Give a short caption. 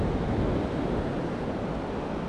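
Surf washing steadily onto a sandy beach, swelling and easing slowly, with wind buffeting the microphone as a low rumble.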